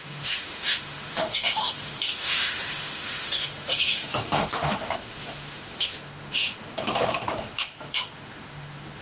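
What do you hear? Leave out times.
Chow mein noodles sizzling in a wok on a gas burner while a spatula scrapes and knocks against the wok.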